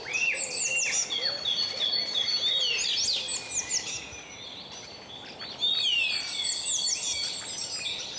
Soundscapes > Nature
Forest atmosphere 008(localization Poland)
ambience, ambient, atmosphere, background, birds, birdsong, calm, environmental, European-forest, field-recording, forest, natural, nature, outdoor, peaceful, Poland, rural, soundscape, wild